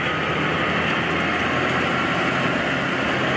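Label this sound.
tractor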